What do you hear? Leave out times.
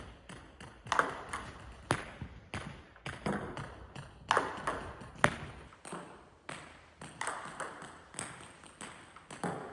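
Table tennis serves repeated one after another: the sharp tick of the bat striking the ball.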